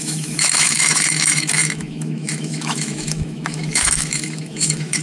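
A freshly caught striped bass thrashing while held up by the jaw, with a flurry of light clinking and rattling about half a second in and a sharper click near four seconds.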